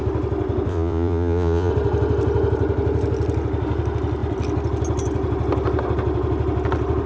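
Yamaha Fascino scooter's single-cylinder four-stroke engine idling steadily with the scooter standing still.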